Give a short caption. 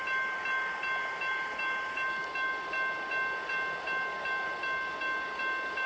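Railroad crossing warning bell ringing steadily while the signals flash. Underneath it runs an even rush of noise from the double-stack intermodal train at the crossing.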